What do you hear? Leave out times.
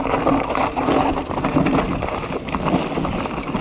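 Enduro mountain bike rolling down a rocky singletrack strewn with dry leaves and loose stones: tyres crunching over leaves and rocks, and the bike rattling, with many small knocks from the rough ground.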